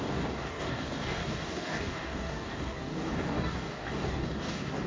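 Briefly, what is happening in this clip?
A slow freight train with three GBRf Class 66 diesel locomotives passes by, only one of them under power.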